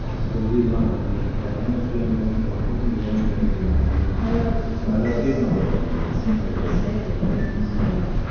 walk, wooden floor and sonic scape at Museen Dahlem, "Probebühne 1", small talks
Berlin, Deutschland, European Union, 19 May 2013